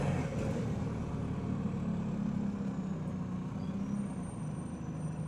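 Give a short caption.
Bus diesel engine with a burst exhaust, heard from inside the bus.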